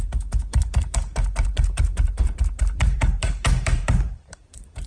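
Large knife blade tapping rapidly down through a thin sheet of minced meat onto a wire grill rack as it is scored in lines, several quick taps a second. The tapping stops about four seconds in, with a few lighter taps near the end.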